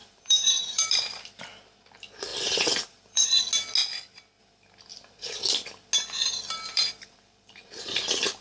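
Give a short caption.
A metal spoon clinking against a ceramic soup bowl.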